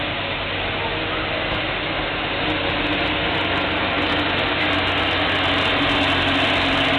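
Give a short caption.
Fendt 920 tractor's six-cylinder diesel engine working hard under full load while pulling the sled.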